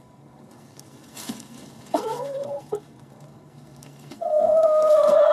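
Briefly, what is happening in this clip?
Domestic hen calling from the nest boxes: a short call rising in pitch.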